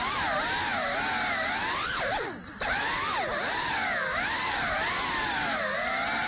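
GEPRC CineLog 35 FPV drone's brushless motors and ducted propellers whining, the pitch swooping up and down constantly with the throttle. About two and a half seconds in, the throttle is briefly chopped and the whine drops away for a moment before surging back.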